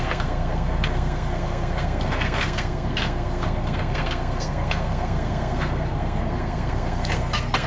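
Naturally aspirated Cummins slant-six diesel power unit running steadily, with scattered short metallic clicks and clanks as the sawmill's hydraulic log dogs are worked in and out against the log.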